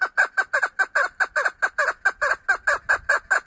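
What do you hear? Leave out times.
Caged female chukar partridge calling: one note.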